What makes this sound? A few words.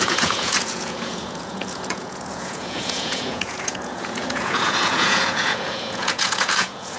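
aluminium foil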